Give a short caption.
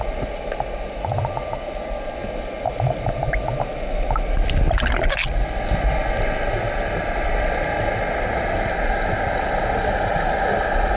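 Muffled underwater sound heard through a GoPro housing: a steady rushing hum while the camera is submerged.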